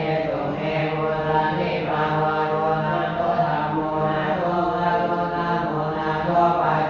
Luang Prabang, Wat Mai, Ceremony
Short extract, longer recordings coming soon.
Luang Prabang, Laos, 20 April 2009, 18:00